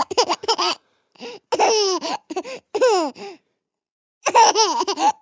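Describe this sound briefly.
A baby laughing in a run of high-pitched bouts that rise and fall in pitch, with short silent breaks between them.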